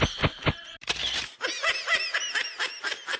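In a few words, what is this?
laughter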